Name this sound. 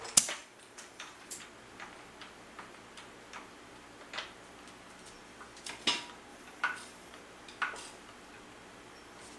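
impact wrench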